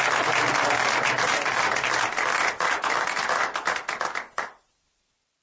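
Audience applause, a dense patter of many hands clapping, fading over a couple of seconds and cutting off about four and a half seconds in.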